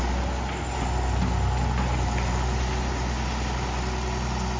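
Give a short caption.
Kobelco SK09 excavator's diesel engine running steadily while it digs, with a few light knocks.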